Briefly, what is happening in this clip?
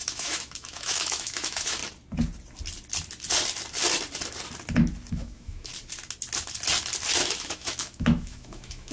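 Foil trading-card pack wrappers crinkling and tearing as packs are ripped open by hand.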